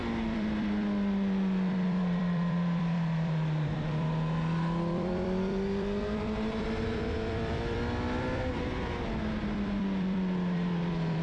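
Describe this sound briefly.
Honda CBR1000RR Fireblade's inline-four engine heard on board at track pace, the revs climbing and falling repeatedly through gear changes and braking, with a steady rush of wind over it.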